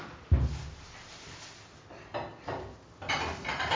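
Dishes and cutlery clattering and clinking, with a loud dull thump about half a second in and a quick run of rattling clicks near the end.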